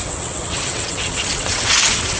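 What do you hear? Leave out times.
Footsteps and rustling in dry leaf and pine-needle litter, with scattered clicks, as a nylon poncho is handled and its corners staked to the ground. A steady high insect hiss runs underneath.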